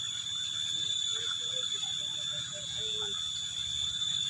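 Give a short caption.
A steady high-pitched whine held on one unchanging pitch.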